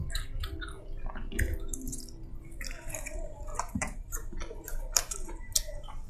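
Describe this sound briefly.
Close-miked eating sounds: wet chewing and crunching of the chicken salad, with many irregular sharp clicks and smacks.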